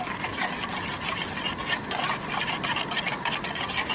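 A spoon stirring and scraping instant mashed potato in a small metal camping pot: irregular light clicks and scrapes, several a second.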